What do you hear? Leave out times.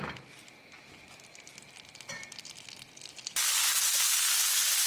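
Dried barberries (zereshk) sizzling in butter in a nonstick frying pan, stirred with a wooden spatula.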